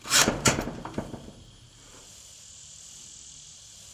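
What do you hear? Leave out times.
Insects droning steadily at a high pitch in a grass field.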